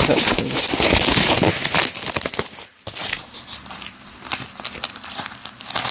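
Cardboard shipping box being torn open: dense tearing and crackling of cardboard for about two and a half seconds, then quieter rustling and scraping as the flaps are handled.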